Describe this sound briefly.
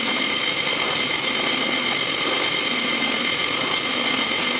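Drill press motor running steadily with a high whine while its bit cuts a ring of small holes through sheet metal.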